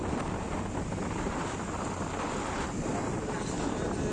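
Wind rushing over the microphone with steady engine and road noise from a moving vehicle in traffic.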